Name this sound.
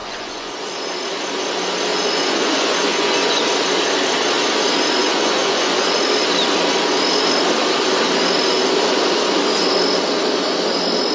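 machinery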